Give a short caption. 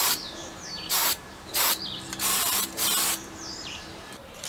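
Aerosol spray paint can hissing in repeated short bursts.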